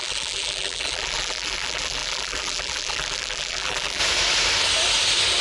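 Fish pieces deep-frying in hot oil in a large pot: a steady sizzle.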